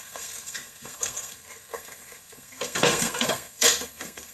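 Metal parts clinking and scraping as the hexagon drive tube is worked back onto its shaft on a Snapper rear-engine rider, with a burst of rattling about three seconds in and a sharp click just after. The tube is catching on a burr at the end of the shaft.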